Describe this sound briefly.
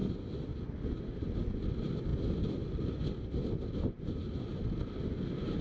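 Steady wind rushing over the microphone of a camera mounted on a moving motorcycle, with the motorcycle's engine and road noise underneath.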